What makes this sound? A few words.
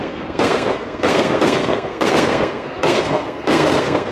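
fireworks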